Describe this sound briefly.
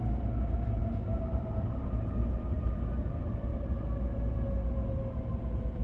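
Interior running noise of a JR E531-series electric train braking to a stop. The traction motors whine in several tones that fall steadily in pitch as the train slows from about 60 km/h to a standstill, over a steady rumble of wheels on rail.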